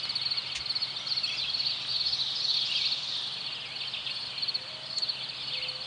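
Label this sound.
songbird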